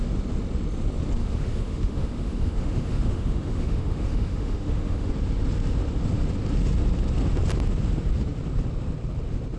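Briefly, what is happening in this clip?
Honda ADV150 scooter's single-cylinder engine running steadily while riding, under a heavy low rumble of wind and road noise.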